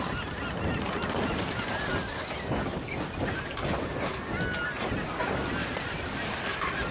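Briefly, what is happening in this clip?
A flock of water birds calling, many short calls overlapping throughout, over the steady low rumble of a boat under way.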